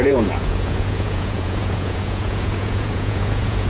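A short spoken syllable at the very start, then a steady low hum with faint hiss from the recording.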